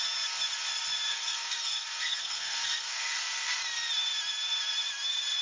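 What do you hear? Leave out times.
Handheld rotary tool with a diamond cutoff wheel cutting into a wooden frame: a steady high-pitched whine that dips briefly in pitch now and then as the wheel bites into the wood.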